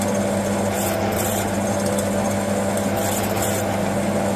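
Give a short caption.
Metal lathe running with a steady motor hum while a drill bit in the tailstock chuck cuts into spinning stainless steel round stock.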